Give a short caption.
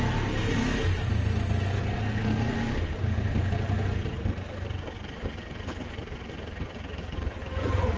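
Motorcycle engine running under way with wind on the microphone, its pitch rising and falling with the throttle.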